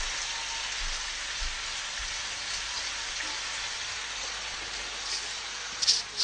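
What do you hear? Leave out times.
Sliced zucchini sizzling steadily as it fries in oil in a pan. A few sharp knocks from a wooden spatula against the pan break in.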